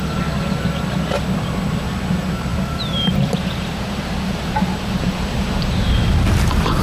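Rustling of dry brush and clothing with scattered small clicks as a rifleman crouches and handles his rifle, growing louder near the end. Two short falling bird chirps come in between, over a steady low hum.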